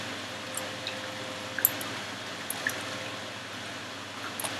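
Steady background hiss and low hum of a home voice-over recording, with a couple of faint clicks.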